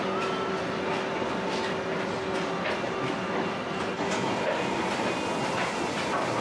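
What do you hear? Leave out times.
Steady mechanical hum and hiss with scattered clatter.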